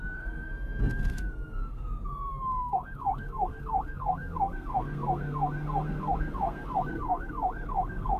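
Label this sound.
siren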